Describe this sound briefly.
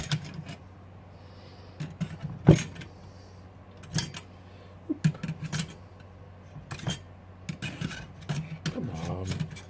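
Steel screwdriver scraping, clicking and rattling against the metal burner head and pot supports of an MSR XGK EX stove as the centre cap is levered off. The clicks are irregular.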